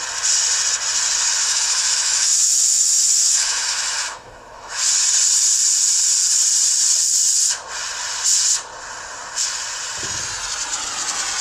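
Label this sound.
gas torch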